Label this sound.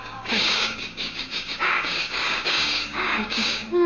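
man crying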